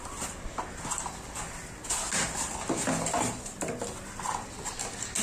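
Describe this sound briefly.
Crumpled tissue-paper packing rustling and crinkling as a new sandal is unwrapped by hand from its shoebox, in irregular bursts.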